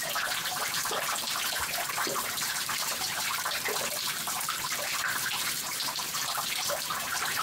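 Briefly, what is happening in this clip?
Water dripping and trickling inside a cave: many small drops falling at irregular intervals over a steady wash of running water.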